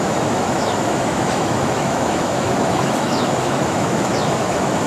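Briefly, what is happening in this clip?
Water sloshing in a shallow stream as a person wades and handles a pump's intake hose, over a steady rushing ambience with a thin, steady high whine and a few faint short chirps.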